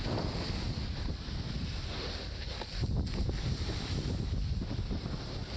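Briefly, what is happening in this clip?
Wind buffeting the microphone of a camera carried downhill at speed: a loud, steady low rumble, with a hiss of sliding over snow.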